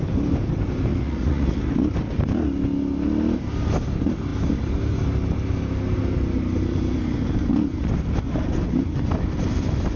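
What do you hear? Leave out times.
Yamaha Ténéré 700 World Raid's parallel-twin motorcycle engine running under load off-road, its pitch rising and falling again and again as the throttle is opened and closed.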